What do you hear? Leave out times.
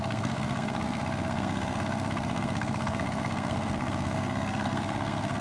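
Small engine running steadily, driving a rice thresher.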